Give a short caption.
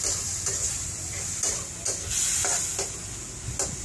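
Metal spatula clanking and scraping against a wok as chicken stir-fries, over a steady sizzle of hot oil.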